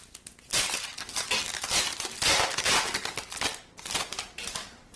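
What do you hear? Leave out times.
Foil wrapper of an Upper Deck Series 2 hockey card pack being torn open and crinkled.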